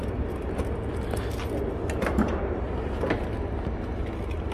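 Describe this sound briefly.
Steady low rumble of a parking garage with scattered light clicks and knocks as a plastic cooler is carried to a car and loaded in through the door.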